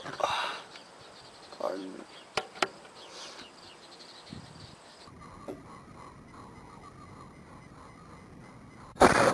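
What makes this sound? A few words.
air rifle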